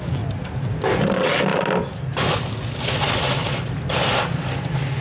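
Barbecue grill fire crackling as it is fanned, with four rushing bursts, the loudest about half a second in, over a steady low hum.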